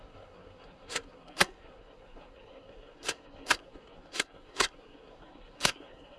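Cordless nail gun firing eight times, the shots mostly in pairs about half a second apart, driving nails through trim into a plywood bookcase.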